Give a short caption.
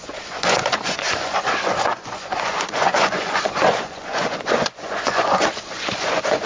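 Winter birch bark being pried off a felled log with a plastic tool: irregular scraping, crackling and tearing as the stiff bark is worked free. With no sap in the tree, the bark is still glued to the wood by its cambium layer and has to be forced off.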